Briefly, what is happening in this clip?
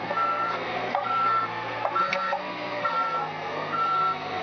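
Case 580 backhoe's diesel engine running and changing speed under load.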